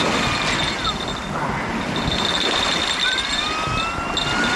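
Distant siren wailing, its pitch slowly falling, then rising and holding. A steady high-pitched tone comes and goes behind it.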